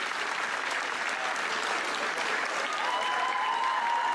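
Audience applauding steadily as the dancers bow. A long, high, held tone sounds over the clapping from about three seconds in.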